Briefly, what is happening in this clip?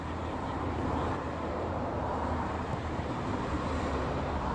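Road traffic noise.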